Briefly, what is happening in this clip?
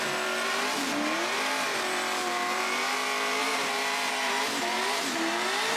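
Modified sports cars' engines revving hard, their pitch rising and falling.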